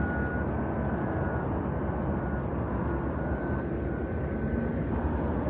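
Steady low background rumble, even throughout, with a faint thin high tone over it.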